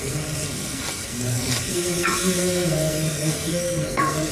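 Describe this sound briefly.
A metal spatula stirring and scraping chunks of raw meat in a large steel wok over a steady frying hiss.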